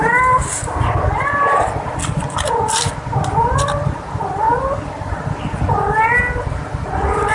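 Cat meowing: a steady run of short, faint mews, each curving up in pitch, about two a second.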